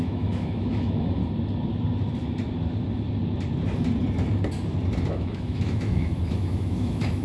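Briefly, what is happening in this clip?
Intercity train running at speed, heard from inside a passenger coach: a steady low rumble of wheels on rail. Scattered light clicks run through it.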